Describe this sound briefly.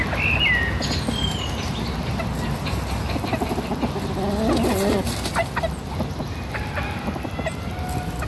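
Chickens clucking.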